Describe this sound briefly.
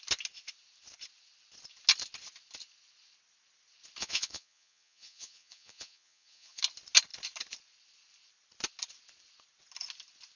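Light, high clicks, taps and short scrapes of a steel rule, metal square and pencil handled against a wooden knife block, coming in irregular clusters with quiet gaps between.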